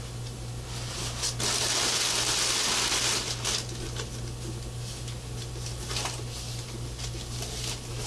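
Plastic bag and foam packing rustling and crinkling as they are handled and pulled off a turntable, loudest about one to three seconds in.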